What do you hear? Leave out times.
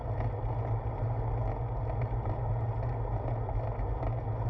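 Steady road rumble of a bicycle rolling along asphalt, picked up through a handlebar-mounted GoPro Hero 4: tyre and road vibration with wind noise.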